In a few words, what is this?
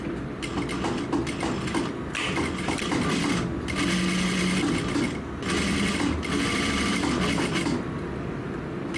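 sewing machine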